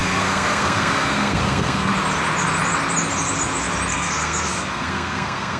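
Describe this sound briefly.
Steady road traffic noise.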